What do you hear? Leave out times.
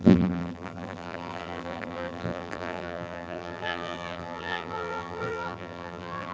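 Live sound from a football match.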